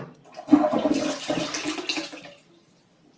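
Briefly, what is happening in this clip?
Close-coupled toilet with a lever-handle cistern flushing.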